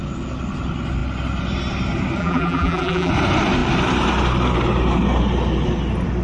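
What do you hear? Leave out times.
Heavy diesel goods truck driving past on the road.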